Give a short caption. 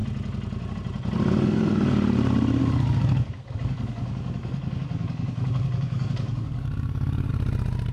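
Motorcycle engine running just after a cold start.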